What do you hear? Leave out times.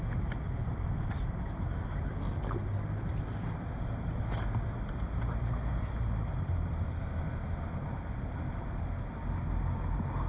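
Wind buffeting the microphone over a steady low rumble outdoors, with scattered knocks and scuffs of sneakers being handled and set down on wet paving stones.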